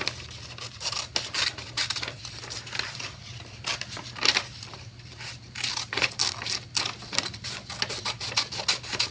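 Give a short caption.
Scissors cutting through a sheet of lined notebook paper: a run of short, irregular snips with paper rustling between them.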